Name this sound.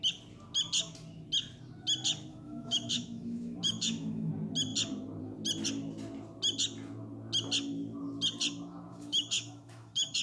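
bulbul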